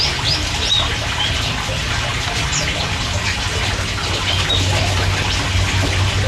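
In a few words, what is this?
canary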